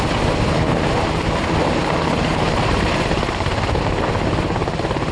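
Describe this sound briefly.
Coast Guard rescue helicopter in the air overhead, its rotor and engines running with a steady, unbroken noise.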